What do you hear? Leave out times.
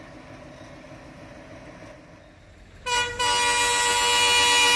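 Bangladesh Railway WDM-3A diesel-electric locomotives sounding their horns in three blasts from separate trains.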